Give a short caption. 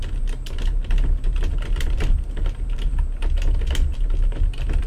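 Typing on a computer keyboard: a few scattered keystrokes.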